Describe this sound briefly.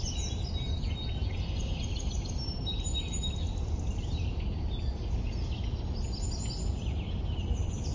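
A chorus of many songbirds singing at once in spring, with overlapping high chirps and rapid trills over a steady low rumble.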